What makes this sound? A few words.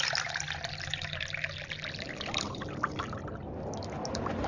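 pouring liquid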